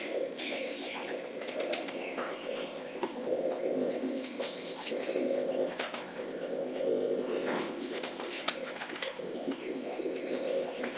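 A flock of domestic pigeons cooing continuously, many calls overlapping, with a few sharp clicks.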